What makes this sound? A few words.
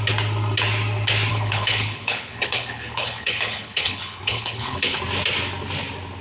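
backhoe loader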